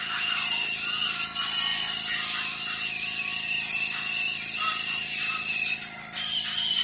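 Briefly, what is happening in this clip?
Small handheld corded air tool running with a steady hiss and a high whine.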